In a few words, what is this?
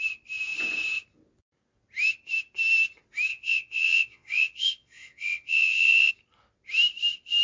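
whistle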